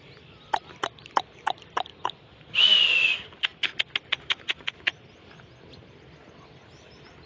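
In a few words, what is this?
clicks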